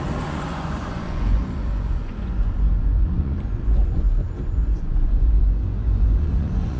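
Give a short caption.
Car driving in city traffic: a steady low engine and road rumble, the engine note rising and falling as the car speeds up and slows.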